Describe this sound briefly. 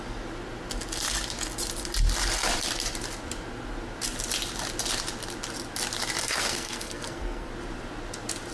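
Foil trading-card pack wrappers crinkling and being torn open, with the stiff chrome cards handled between them. Irregular short crackles throughout.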